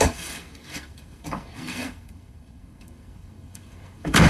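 Short rubbing swishes: one brief swish right at the start, a couple of faint ones in the middle, and a louder, longer rub about four seconds in.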